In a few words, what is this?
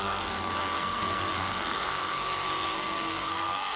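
electric knife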